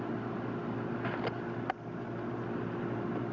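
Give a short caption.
A steady mechanical hum made of several held pitches.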